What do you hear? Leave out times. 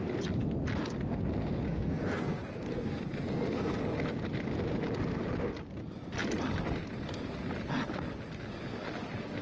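Full-suspension mountain bike, a 2021 Scott Spark 970, riding fast down a dirt bike-park trail.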